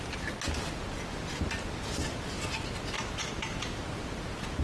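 Light clicks and taps of a sheet-metal car-radio mounting sleeve being worked out of its plastic dashboard surround by hand: scattered sharp ticks, with a quick run of them a little past the middle.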